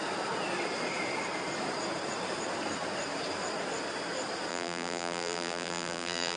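Outdoor forest ambience: insects keep up a steady high drone and a faint regular chirp a little under three times a second over a background hiss. A brief high-pitched call cuts in about six seconds in.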